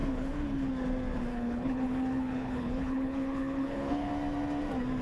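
Renault Clio Super 1600 rally car's 1.6-litre four-cylinder engine heard loud from inside the cabin, running hard at a steady pitch that rises and dips slightly a few times, over tyre and road noise.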